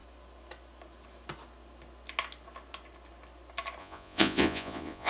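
A clear acrylic enclosure and circuit board being handled on a workbench: scattered light plastic clicks and taps, with a louder cluster of knocks and clatter about three-quarters of the way through.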